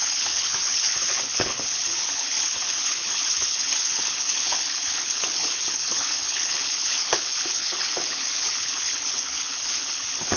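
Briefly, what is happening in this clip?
Olive oil sizzling steadily in a frying pan of garlic, capers, anchovies and olives, stirred with a wooden spoon that knocks against the pan a few times.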